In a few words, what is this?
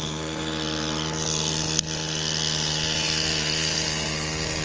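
engine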